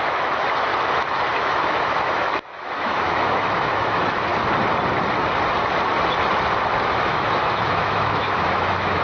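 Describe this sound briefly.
Fast river water rushing steadily around a KamAZ truck fording it.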